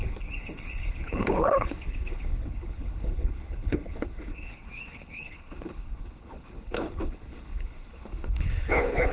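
Sharp plastic clicks from the Redcat Wendigo RC truck's body and loose battery being handled, a few single clicks spread across the stretch, over a low wind rumble on the microphone.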